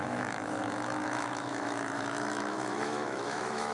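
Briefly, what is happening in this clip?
Several racing motorcycle engines revving as the bikes ride round the sand course, their pitch rising and falling again and again as they accelerate and slow for the corners.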